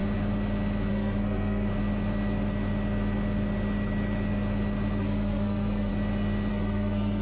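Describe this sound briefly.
Helicopter cabin noise in flight: the steady drone of the engine and rotor, with a thin high whine held at one pitch throughout.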